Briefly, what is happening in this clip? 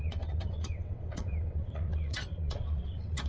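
Scattered metallic clicks and knocks of wrenches on a rear brake caliper bolt as it is tightened.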